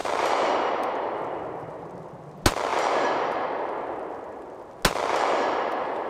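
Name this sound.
pistol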